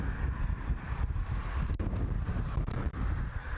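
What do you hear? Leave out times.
Wind buffeting the microphone of a moving bicycle, a loud, steady low rumble.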